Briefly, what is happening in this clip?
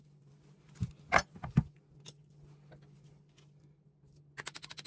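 Small metal parts of a Beretta semi-automatic shotgun clicking, clinking and knocking as it is taken apart by hand and the pieces are set down on a steel-topped workbench.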